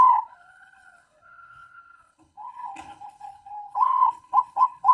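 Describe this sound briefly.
Zebra dove (Bangkok perkutut) singing: three phrases, each a rolling coo that ends in four sharp, accented notes.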